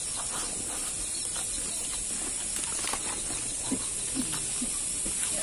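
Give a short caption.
Close-up eating sounds: chewing, lip-smacking and small mouth clicks from a person eating rice and pork trotter by hand, over a steady high-pitched hiss.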